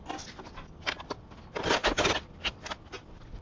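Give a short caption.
Metal clanks, knocks and clicks of SUV doors being lifted into place and fitted to their hinges.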